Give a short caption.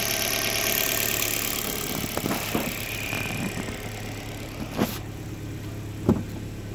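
2015 Alfa Romeo Giulietta 1.4-litre four-cylinder petrol engine idling.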